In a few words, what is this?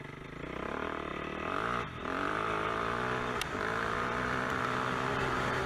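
motorcycle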